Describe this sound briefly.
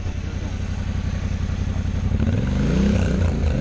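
Adventure motorcycle engines running at idle.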